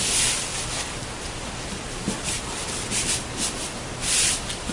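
Fingertips rubbing and pressing along a folded paper napkin, smoothing the crease flat: several soft, faint papery swishes.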